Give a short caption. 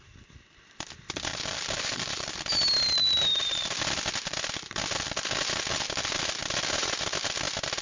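Color Quest ground fountain firework burning.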